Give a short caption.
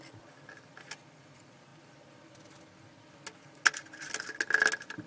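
A brush dabs and scrapes paint-stripper gel onto a metal lamp shade in a plastic tray. The scraping is faint.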